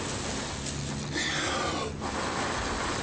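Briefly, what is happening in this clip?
A person blowing hard at the plastic wind vanes of a mini Strandbeest walking kit to drive it along.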